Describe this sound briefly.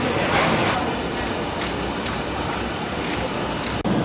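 Working ambience of crew handling a metal missile launcher carrier.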